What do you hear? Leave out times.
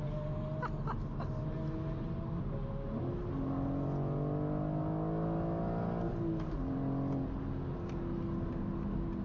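BMW M4 G82's twin-turbo inline-six engine running on the move.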